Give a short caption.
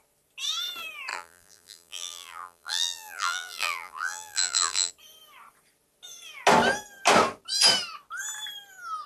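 Several hungry kittens meowing over and over for food, short high cries overlapping one after another.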